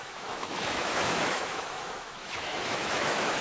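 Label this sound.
waves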